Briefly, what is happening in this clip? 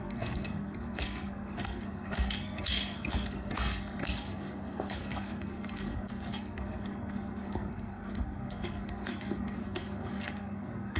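Kinetic sand crunching and crumbling as it is pressed, broken apart by hand and cut with a small knife.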